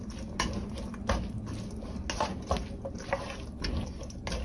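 Chopsticks tossing sauce-dressed shredded tofu skin in a stainless steel bowl: faint wet squishing with scattered light clicks.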